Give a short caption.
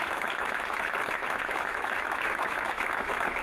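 Applause from a small group of people clapping steadily in a meeting room.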